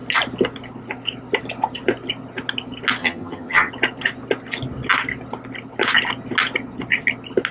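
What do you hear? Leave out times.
Close-miked chewing of a mouthful of black-bean-sauce (jjajang) noodles: an irregular stream of short wet mouth clicks and smacks.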